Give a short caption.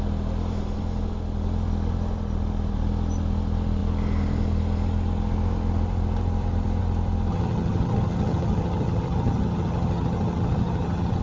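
Kawasaki Ninja ZX-6R's inline-four engine.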